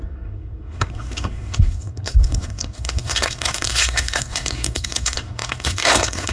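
A 2022 Donruss baseball card pack's wrapper being torn open by hand, crinkling and crackling. The tearing starts about three seconds in, after a couple of soft thumps, and is loudest near the end.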